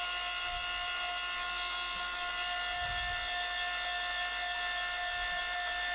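Axis drive motors of a small CNC milling machine whining steadily at one constant pitch, several tones at once, as the machine makes a rapid traverse in X and Y to its tool-change position.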